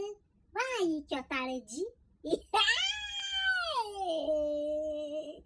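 A woman's high-pitched, child-like voice talking in short Igbo phrases, then one long drawn-out cry of over two seconds that drops in pitch partway through and holds low.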